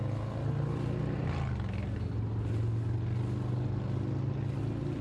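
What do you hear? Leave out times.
Twin 300 hp outboard motors running at idle, a steady low drone that shifts pitch a couple of times.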